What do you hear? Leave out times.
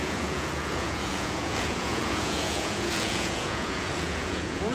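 Dirt bikes racing around an indoor arenacross track, their engines revving up and down through the corners, over a steady din of crowd and voices.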